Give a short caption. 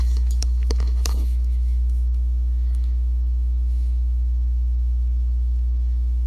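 A steady low electrical hum.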